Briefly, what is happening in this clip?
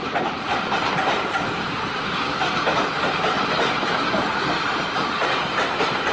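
Steam-hauled heritage train running, heard from a carriage window: the steady noise of the carriages and wheels on the track.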